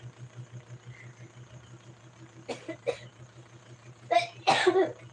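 A woman coughing: two short coughs about two and a half seconds in, then three louder coughs near the end, over a steady low pulsing hum.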